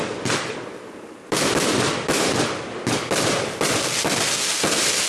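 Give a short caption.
A 1.3G 'Fire Warrior' 49-shot firework barrage firing.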